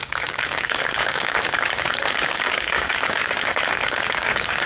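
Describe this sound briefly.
Small audience applauding.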